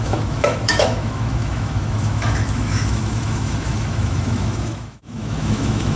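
Sliced onions and green chillies frying in oil in an aluminium pot, with a steady sizzle. A few sharp knocks of the stirring spoon against the pot come in the first second, and the sound cuts out for an instant about five seconds in.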